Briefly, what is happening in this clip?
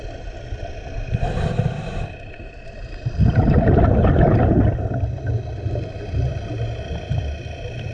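Scuba diver breathing through a regulator underwater.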